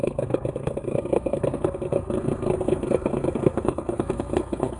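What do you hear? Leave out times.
1973 Johnson 50 hp two-stroke outboard motor running steadily on a garden-hose water supply, its speed holding even throughout.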